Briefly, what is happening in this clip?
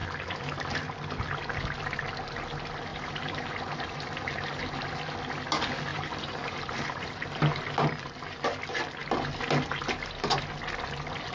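A steel spoon stirs thick chicken gravy in a metal pot: repeated clinks and scrapes against the pan with a wet, liquid churning.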